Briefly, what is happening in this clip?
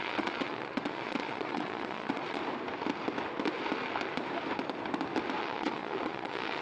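Fireworks display: aerial shells bursting in a dense, unbroken run of bangs and crackles.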